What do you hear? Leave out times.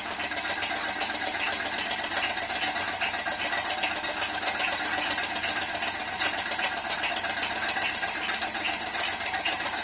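Small L-9 thermoacoustic toy engine running on its methylated-spirit lamp: the single piston and flywheel keep up a faint, even mechanical whir with light regular ticking. The engine seems to be slowing down as it warms, which the owner isn't sure is normal.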